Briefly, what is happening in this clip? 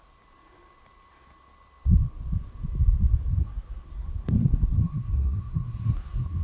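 Rhythmic crunching of ski-touring steps in snow.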